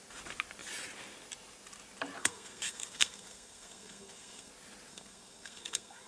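Small sharp clicks and taps of a Sony DSC-W830 compact camera's thin metal inner frame and plastic parts being pried apart and handled, with a brief rustle about a second in; the sharpest click comes about three seconds in, and a few lighter clicks follow near the end. A faint steady hum runs underneath.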